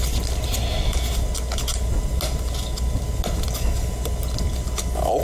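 A small cardboard box being handled and opened by hand: faint scraping and rustling with a few sharp clicks, two of them louder around the middle.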